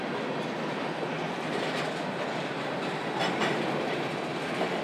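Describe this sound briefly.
Freight train cars rolling past, with steady wheel-on-rail noise and a few sharp clicks from the wheels over rail joints.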